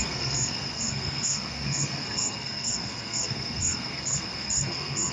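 Crickets chirping: evenly spaced high chirps about twice a second over a steady high trill, cutting in just after the start.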